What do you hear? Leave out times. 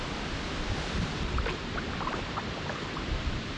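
Small water splashes and drips from a canoe being paddled along a calm river, scattered over a steady hiss.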